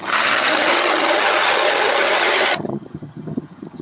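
Hand-held power tool cutting a freehand bevel into the end of a wooden fence post. It runs loud and steady for about two and a half seconds, then stops abruptly.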